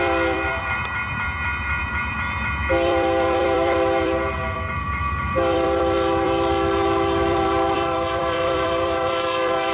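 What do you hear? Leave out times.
Union Pacific freight locomotive's multi-tone air horn sounding a long blast, a short blast and another long blast, over the steady rumble of the approaching train.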